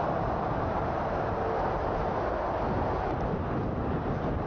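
Motorway traffic with lorries and cars passing, giving a steady roar of tyres and engines.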